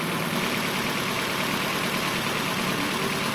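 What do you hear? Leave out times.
2006 Nissan Altima's four-cylinder engine idling steadily while misfiring: cylinder number four is dead, so it runs on three cylinders.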